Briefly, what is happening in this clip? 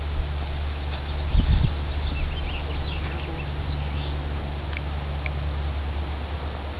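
Outdoor ambience: a steady low rumble with faint, short high chirps that sound like birds.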